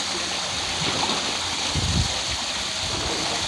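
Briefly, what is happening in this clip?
Water in a polar bear's swimming pool: a steady rushing wash with splashing and sloshing as the bear swims.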